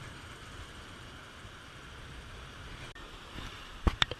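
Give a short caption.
Surf breaking and washing on the shore, a steady rushing noise with wind on the microphone.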